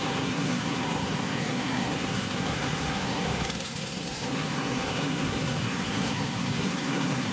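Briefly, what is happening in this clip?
Engine powering a homemade backhoe's hydraulics, running steadily throughout.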